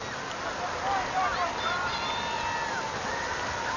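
Heavy rain falling in a steady hiss, with high-pitched voices calling out faintly over it.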